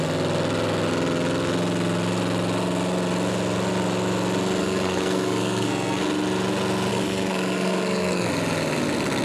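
V-8 engine of a classic pulling tractor running hard under load as the tractor drags a weight-transfer sled. The engine note holds steady for most of the pull, then changes pitch and breaks up near the end.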